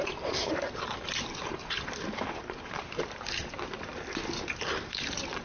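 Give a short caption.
Close-up crunching and chewing of crispy deep-fried pork eaten by hand, a run of sharp crackly bites with wet chewing between them.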